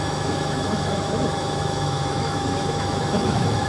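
VMC850 vertical CNC machining center milling a metal part: the spindle runs steadily with a constant high tone over an even low machine hum as the end mill cuts.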